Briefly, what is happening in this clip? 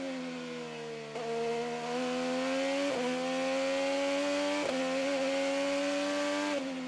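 IndyCar's turbocharged 2.2-litre V6 at full racing pace, heard onboard.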